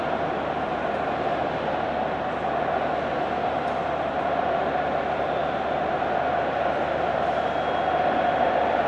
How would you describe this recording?
Stade Vélodrome - Marseille, Demi finale Euro 2016 - France/Allemagne, Prise de son et ambiance à l'extérieure du stade.